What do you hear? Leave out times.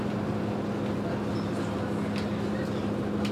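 Ferry engines running with a steady, loud drone and hum, heard from inside the passenger cabin.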